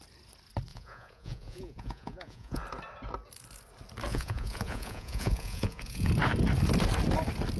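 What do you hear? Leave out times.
Mountain bike rolling fast down a rough dirt trail: a low rumble from the tyres with a steady clatter of knocks and rattles as the bike goes over rocks and roots.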